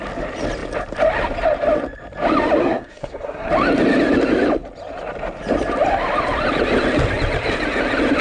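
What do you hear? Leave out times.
Traxxas Rustler 4x4 RC truck's electric motor and drivetrain whining close-up, rising and falling in pitch with the throttle, with short lulls. Knocks and rattles come from the chassis as it drives over roots and loose dirt.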